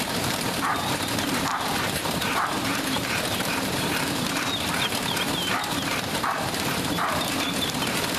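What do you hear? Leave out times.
English bulldog trotting on a dog treadmill, the machine's steady rumble running under the dog's repeated heavy panting breaths.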